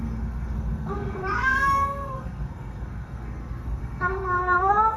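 Domestic cat meowing: two long meows that rise in pitch, about a second in and again near the end, over a low steady hum.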